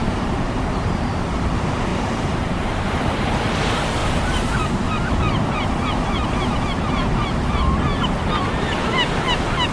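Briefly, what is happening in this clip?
Surf breaking and washing on a beach, with wind buffeting the microphone.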